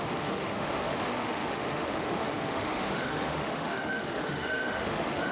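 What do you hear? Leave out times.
Steady, loud machinery noise of a waste shredding and RDF processing line running.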